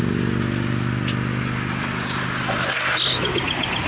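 Birds chirping outdoors: short high chirps from about halfway in, then a quick run of chips near the end. A steady low hum runs underneath and fades near the end.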